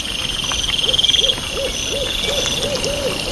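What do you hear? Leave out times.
Night insects calling.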